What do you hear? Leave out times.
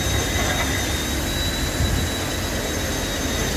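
Steady mechanical running noise with a thin, unchanging high whine.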